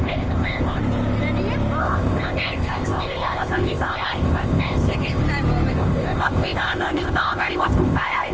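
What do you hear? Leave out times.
Young women's voices chattering and laughing over the steady low drone of a moving three-wheeled rickshaw, heard from inside its cabin.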